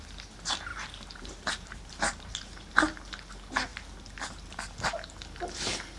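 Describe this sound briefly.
A litter of puppies eating soft food from stainless steel bowls.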